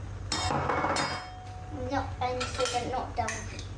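Metal spoons clinking against a frying pan and each other, with a quick cluster of clinks and knocks about half a second in.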